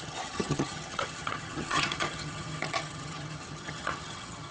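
Irregular clicks and light knocks of hard plastic tools and battery packs being handled and set down on a table, the sharpest knock about one and a half seconds in.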